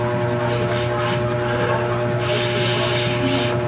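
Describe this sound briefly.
Sipping through a thin straw from a small plastic drink bottle.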